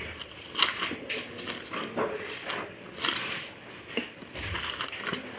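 Bible pages being leafed through: faint paper rustling with small irregular clicks, and a soft low thump at the start.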